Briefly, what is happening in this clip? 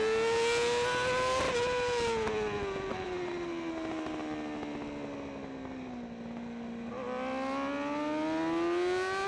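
Kawasaki ZXR400 racebike's inline-four engine through a Pipewerx exhaust can, at full racing speed.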